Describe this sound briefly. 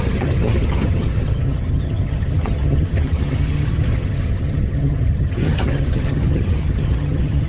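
New Holland mini excavator's diesel engine running steadily under load while its bucket digs through a beaver dam in the stream. Sharp knocks and cracks of sticks and branches break in now and then.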